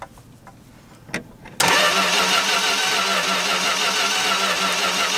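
Starter motor cranking a 318 polyhead V8 that does not fire. It cuts in abruptly about one and a half seconds in and runs on steadily with a fast, even pulsing, while a plug wire is checked for spark in a cranks-but-won't-start fault.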